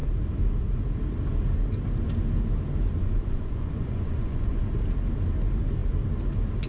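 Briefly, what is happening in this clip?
Car driving at speed: a steady low rumble of engine, tyre and wind noise.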